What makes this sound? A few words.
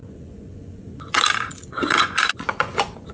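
plastic toy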